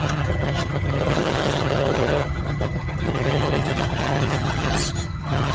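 Tamiya CC-01 RC crawler climbing loose shale: its small electric motor and gears run under load while stones crunch and clatter under the tyres, louder for a second or so around the middle.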